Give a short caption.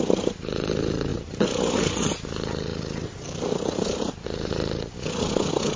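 Domestic cat purring steadily.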